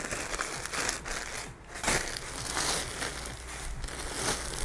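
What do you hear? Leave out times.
Plastic packaging crinkling and rustling as a garment is handled and unwrapped.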